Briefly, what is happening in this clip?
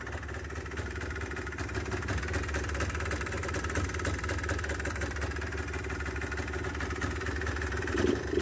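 Honda FL350 Odyssey's engine idling.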